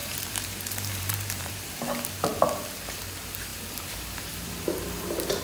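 Scrambled eggs sizzling softly in oil in a non-stick frying pan, with a few light taps and scrapes of a wooden spatula against the pan as the eggs are pushed around.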